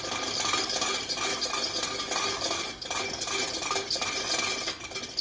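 Wooden clockwork of a Clayton Boyer-designed mechanical calendar and orrery running, a steady stream of small clicks and clatter from its wooden gears and levers as the weight drives the mechanism through its daily cycle.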